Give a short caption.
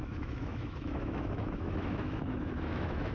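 Yamaha dirt bike engine running under way along a dirt trail, its note holding fairly steady with small rises and dips in pitch, mixed with wind rush on the bike-mounted microphone.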